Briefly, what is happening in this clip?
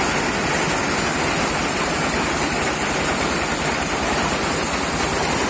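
Motorized paddy thresher running steadily under load, a loud, even mechanical noise as rice stalks are fed into its threshing drum.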